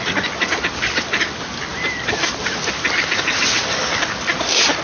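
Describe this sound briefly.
A flock of mallard ducks quacking in short, scattered calls.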